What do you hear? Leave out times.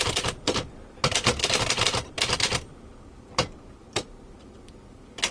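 Remington No. 10 manual typewriter being typed on.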